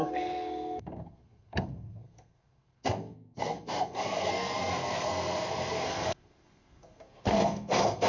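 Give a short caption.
Bursts of hand-tool noise, in short pieces that start and stop abruptly, from work on the hood fasteners of a John Deere 5520 tractor.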